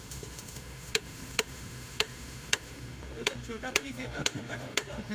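Hammer knocking on a wooden board held against a white PVC wye fitting, tapping the fitting onto the end of a black perforated drain pipe: a series of sharp knocks, about two a second, starting about a second in.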